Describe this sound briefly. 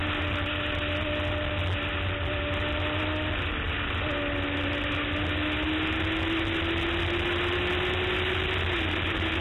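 Sportbike engine running hard at high revs, heard from the bike itself over heavy wind rush. Its pitch holds high, climbing and sagging slowly, with a couple of sudden brief dips.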